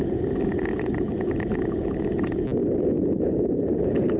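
Steady road and engine noise inside a moving car at highway speed, a dense low rumble, with scattered light ticks and clicks over it.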